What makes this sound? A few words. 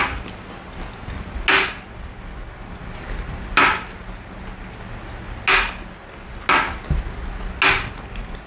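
knocks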